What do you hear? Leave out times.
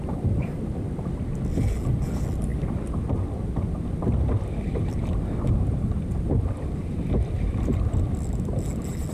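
Wind rumbling on an action camera's microphone over water moving against a kayak, with a few light knocks scattered through it.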